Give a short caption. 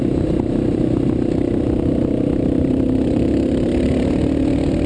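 Dual-sport motorcycle engine running under way on a dirt track. Its note is steady.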